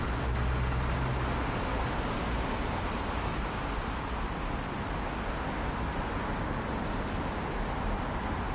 vancouver, expo blvd, tunnel at bc place
4 way traffic rushing through a tunnel at bc place in the early afternoon
soundmap international
social ambiences/ listen to the people - in & outdoor nearfield recordings